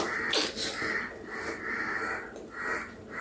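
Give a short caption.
Large kitchen knife slicing the rind off a whole pineapple, a series of scraping cuts through the tough skin.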